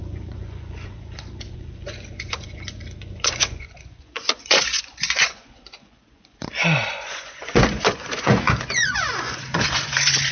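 A 1998 Mitsubishi Eclipse's engine idling as a steady low hum, then switched off about three and a half seconds in. After it, a run of clicks, knocks and short scrapes from handling inside the car.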